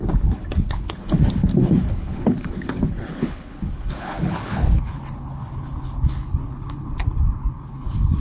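Scattered clicks and light knocks of fishing tackle being handled in a small boat as a soft-plastic worm is rigged and the spinning rod cast. About halfway through there is a brief swish, and a faint steady hum follows until near the end.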